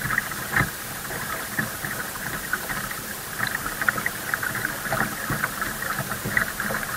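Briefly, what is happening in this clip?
Water lapping and splashing in small, irregular bursts against the hull of a folding kayak being towed through calm river water.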